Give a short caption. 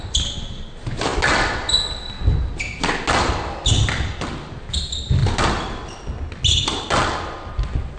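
Squash rally.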